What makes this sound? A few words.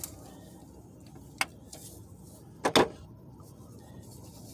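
ratchet wrench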